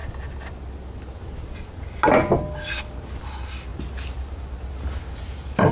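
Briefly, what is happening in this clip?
Hand saw cutting into a board held in a vise, in two long bouts of quick, even strokes.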